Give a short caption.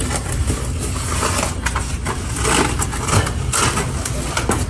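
Rustling and rubbing of a clear, sandpaper-rough anti-slip stair tread sticker being handled and its backing peeled off for sticking on a step.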